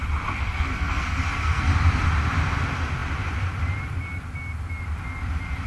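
Wind rushing over the camera microphone in paraglider flight: a gusty low rumble with a hiss that swells about one and a half seconds in. About three and a half seconds in, a faint run of quick high beeps lasts a couple of seconds.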